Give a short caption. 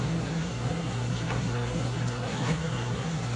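Steady low hum, even and unchanging, with a few faint soft clicks of someone chewing a bite of donut.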